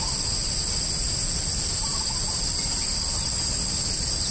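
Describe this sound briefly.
Bar-winged prinia calls.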